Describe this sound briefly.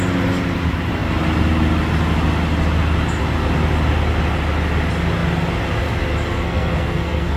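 Large truck engine idling with a steady low hum.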